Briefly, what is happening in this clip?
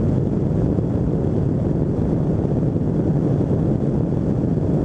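Two-stroke Rotax 582 engine and pusher propeller of a Pegasus Quantum flexwing microlight running steadily in flight, mixed with wind rushing over the microphone.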